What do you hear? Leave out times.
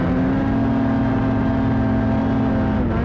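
Snowmobile engine running hard at high revs. Its pitch holds steady.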